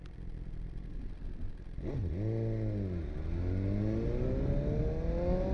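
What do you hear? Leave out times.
2018 BMW S1000RR's inline-four engine revving up and down in stop-and-go riding. Several runs of revs rise and fall, and it settles back to a low idle between them.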